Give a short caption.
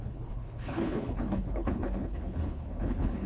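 Log flume boat riding up its lift ramp, the lift mechanism rattling and clattering steadily under the hull.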